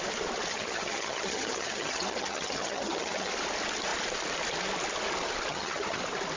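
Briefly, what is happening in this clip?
Fast, shallow stream rushing and splashing down over rocks right by the microphone: a steady, even rush of water.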